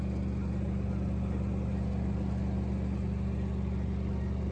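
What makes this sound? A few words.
combine harvester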